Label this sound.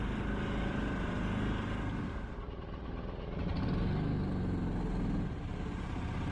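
engine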